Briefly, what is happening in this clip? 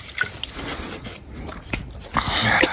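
Water poured from a plastic bottle splashing into a metal camping pot.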